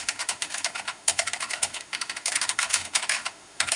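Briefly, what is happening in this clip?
Typing on a KB Paradise V80 mechanical keyboard with Matias Quiet Click switches, a TEX aluminium case and Tai-Hao double-shot keycaps.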